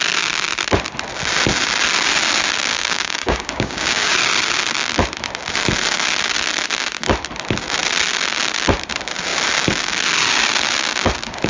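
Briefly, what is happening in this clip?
Enigma Fireworks 'Elrond's Brightness' 16-shot 200g consumer cake firing in sequence.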